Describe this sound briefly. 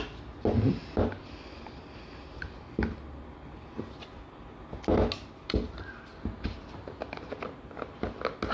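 Hands unwrapping and opening a plastic cosmetic jar: scattered clicks, crinkles and scrapes as the packaging band around the lid is peeled off and the lid comes away.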